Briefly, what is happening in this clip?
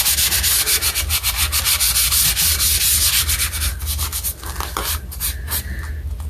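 An abrasive scouring pad with Bar Keepers Friend scrubbing the glossy epoxy coat of a tumbler in quick back-and-forth strokes, sanding it down to a matte finish.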